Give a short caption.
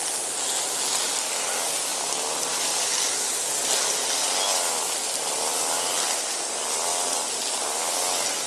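Steady high-pitched outdoor hiss.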